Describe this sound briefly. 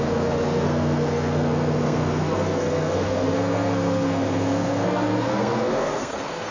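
Twin-turbo Buick Grand National engine under a dyno pull. It runs at part revs.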